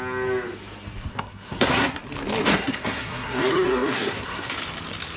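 Calves mooing: two drawn-out bawls, one at the start and another about three seconds in. Between them come a few sharp knocks and rustles, the loudest of them around one and a half and two and a half seconds in.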